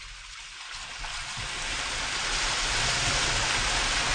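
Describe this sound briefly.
Dacia Duster SUV driving over a rough off-road track.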